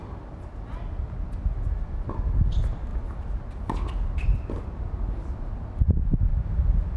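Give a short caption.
Tennis rally on a hard court.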